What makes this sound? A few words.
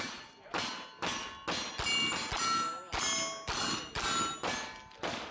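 revolver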